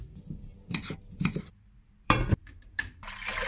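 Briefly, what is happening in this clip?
Kitchen prep sounds in several short cuts. Water rushes and splashes over raw shrimp in a stainless steel sink, and a steel pot clinks and knocks.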